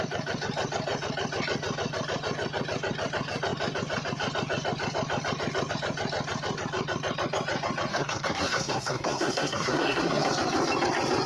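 Miniature engine-style water pump running with a rapid, even pulse while it sucks water from a muddy hole through its hose. It grows louder about nine and a half seconds in, then cuts off abruptly near the end.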